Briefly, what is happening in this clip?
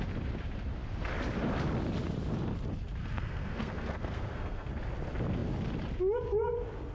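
Mountain bike descending a downhill trail: a steady low rumble of tyres on the track and wind buffeting the microphone, swelling and easing.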